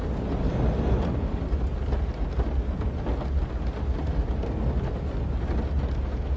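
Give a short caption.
Heavy rain falling on a car's roof and windshield, heard from inside the cabin, over a deep steady rumble.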